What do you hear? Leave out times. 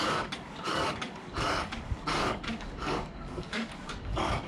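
Green silver birch being turned on a foot-powered pole lathe.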